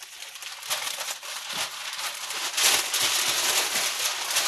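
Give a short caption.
Cardboard box and packing paper being handled.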